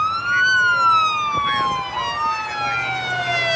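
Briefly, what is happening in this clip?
Fire trucks' sirens.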